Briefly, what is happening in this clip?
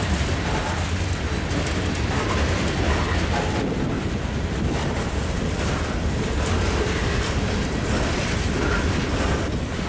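Freight train's covered hopper cars rolling past at steady speed: a continuous low rumble with wheels clacking and knocking over the rail joints and crossing.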